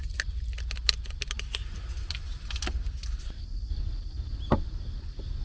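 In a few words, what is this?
spoon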